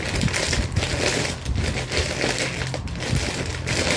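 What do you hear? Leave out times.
Plastic snack wrapper crinkling and crackling in irregular surges as it is handled.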